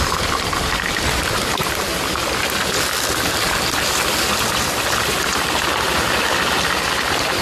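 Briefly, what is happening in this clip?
Pieces of pig intestine sizzling in a black clay pot over a wood fire.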